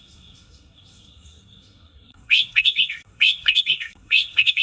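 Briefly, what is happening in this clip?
Red-whiskered bulbul singing.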